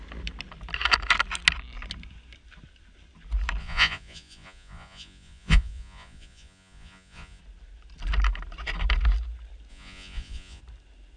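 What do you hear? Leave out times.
A scuba diver breathing underwater.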